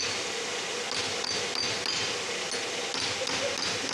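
Repeated metal-on-metal hammer taps, about two to three a second, each with a short high ring, seating a washer/spacer onto the mainshaft of a Mercedes G221 truck gearbox during assembly.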